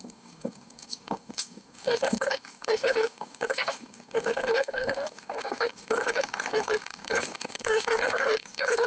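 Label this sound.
ratchet wrench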